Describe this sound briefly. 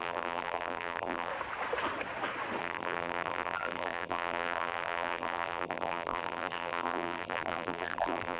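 Steady rush of water splashing off a mill's water wheel, a continuous noise without a beat.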